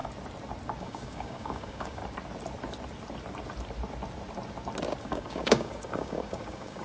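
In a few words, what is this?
boiling soup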